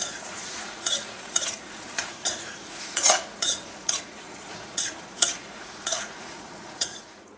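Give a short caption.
Spatula scraping and knocking against a wok while stir-frying shimeji mushrooms and shrimp, over a low sizzle.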